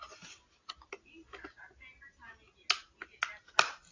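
Red plastic phone case clicking and snapping as fingers pry it off the phone: a run of light clicks, with a few sharp snaps in the last second or so.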